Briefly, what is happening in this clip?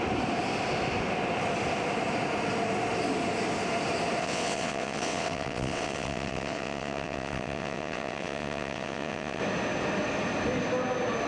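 E7 series Shinkansen train pulling into the station along the platform and slowing: a loud steady rush and rumble of the passing cars, with a whine that falls slowly in pitch as it brakes.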